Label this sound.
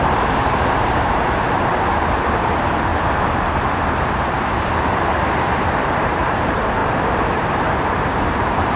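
vehicle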